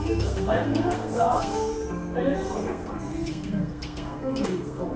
Altenessen - Süd, Essen, Deutschland - marktklause
marktklause, vogelheimer str. 11, 45326 essen
31 August 2015, 23:00